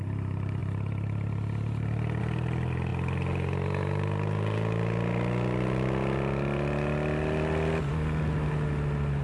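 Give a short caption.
Honda Rebel 250's parallel-twin engine with a 360-degree crankshaft, heard from the rider's seat while riding.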